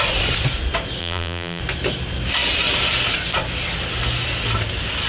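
Scattered sharp clicks and knocks of metal handling, with two stretches of scraping hiss, as the RV's new rooftop air conditioner is worked up the ladder on rails.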